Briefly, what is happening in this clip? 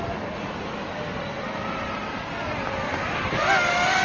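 Parrot Swing mini drone's electric motors and propellers whining in flight.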